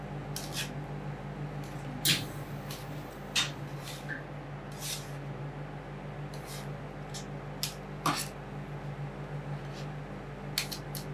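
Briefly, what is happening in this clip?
Two metal spatulas chopping and scraping cream on a frozen steel ice-cream-roll plate: irregular sharp taps and scrapes, with a few louder clacks, over a steady low hum.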